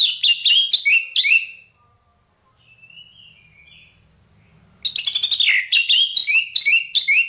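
Orange-headed thrush singing: two loud phrases of quick, downward-sweeping whistled notes, one right at the start and one about four and a half seconds in, with a faint short warble between them.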